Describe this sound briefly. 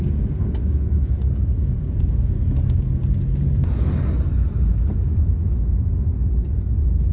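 Car driving along a rough, potholed road, heard from inside the cabin: steady engine and tyre rumble with frequent small rattles and knocks as the car goes over the broken surface.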